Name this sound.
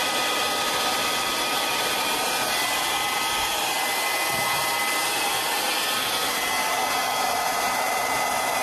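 hair dryer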